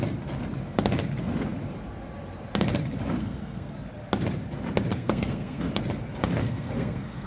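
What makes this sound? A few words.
fireworks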